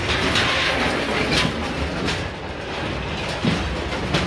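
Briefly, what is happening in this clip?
A small hand-pushed flatcar's steel wheels rolling over light rail through a track switch, with a continuous rumble and several sharp clacks.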